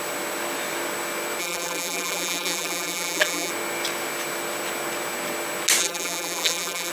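A few small, sharp plastic clicks from the Alcatel OT-355 being handled at its SIM card slot with its back cover off, the loudest about six seconds in and another soon after, over a faint steady background hum.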